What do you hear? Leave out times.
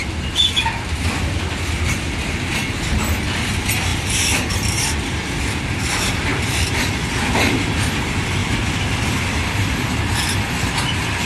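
Freight train wagons rolling past: a steady rumble of steel wheels on rail.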